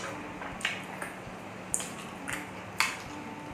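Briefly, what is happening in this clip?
Close-up eating sounds: a man chewing and smacking his lips, with irregular wet clicks and squishes as he eats saucy pork ribs caldereta and rice with his fingers. A low steady hum runs underneath.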